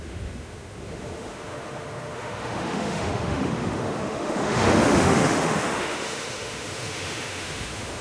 Field recording of waves breaking on Felixstowe Beach in Suffolk, England. Recorded using a mono shotgun mic, external pre-amp and Zoom H4. Recorded close to the water to try and capture the spray from the waves. Wind shield was used but a little bit of wind exists on the recording with a HPF used to minimise rumble. A little bit of stereo reverb has been added to give a bit of width to the mono recording.